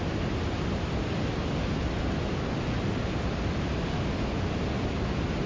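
Whitewater of a steep creek pouring over a rock ledge: a loud, steady, unbroken rush of water.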